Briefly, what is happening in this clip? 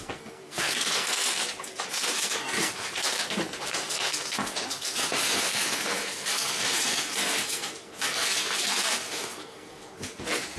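A pan of carp-bait boilies boiling hard in water, giving an irregular bubbling and spitting over a faint steady hum.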